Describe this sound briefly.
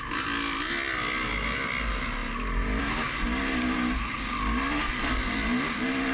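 Honda CR250 two-stroke dirt-bike engine working up a rough trail.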